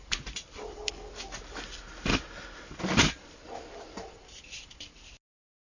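A few scattered knocks and clunks of handling around a metal lathe. Near the end the sound cuts out to dead silence.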